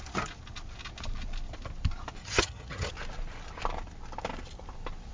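Light handling noises from an open cardboard donut box as donuts are lifted out: scattered taps and rustles, with one louder crackle about two and a half seconds in.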